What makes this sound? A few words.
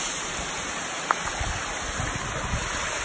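waterfall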